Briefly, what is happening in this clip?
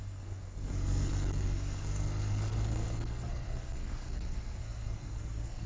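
A motor vehicle's engine running under load on a climbing road.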